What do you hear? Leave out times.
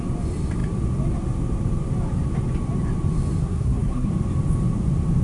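CRRC diesel multiple unit running at speed, heard from inside the passenger cabin: a steady low rumble with a faint steady whine.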